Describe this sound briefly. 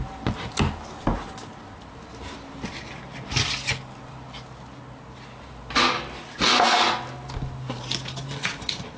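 Cardboard shipping box being opened by hand: irregular scrapes, rustles and knocks as the flaps are pulled open and folded back and the boxed set inside rubs against the cardboard.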